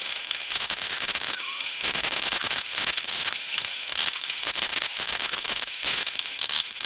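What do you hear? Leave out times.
Welder laying stitch and plug welds on a steel car sill repair panel.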